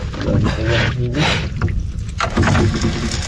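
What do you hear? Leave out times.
A wet fishing net being hauled by hand over the side of a small outrigger boat: water splashing and dripping off the net.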